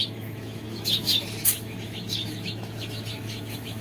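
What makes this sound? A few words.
bird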